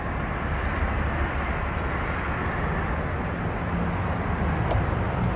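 Steady outdoor background rumble with a low hum, with a couple of faint clicks from handling the plastic diesel filter housing.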